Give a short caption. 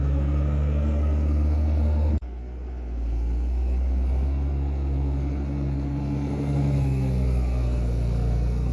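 New Holland T6090 tractor's six-cylinder diesel engine working as it pushes chopped maize silage across the clamp with a front blade, its engine note rising and falling with the load.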